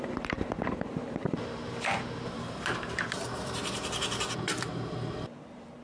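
A quick run of small clicks and knocks from handling. Then a toothbrush scrubbing teeth, with a few sharper clicks. About five seconds in, the sound drops to a quieter background with a couple of light knocks as something is handled on a desk.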